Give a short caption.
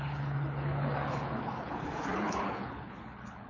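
Light clicks from a removed Toyota VVT oil control valve solenoid as a 12 V test lead is touched to its terminal.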